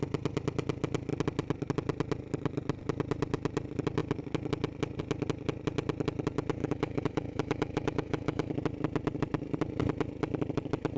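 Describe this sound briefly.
Drag-built underbone motorcycle's four-stroke single with open carburettor and racing exhaust running steadily at idle, a loud, fast even string of exhaust pulses.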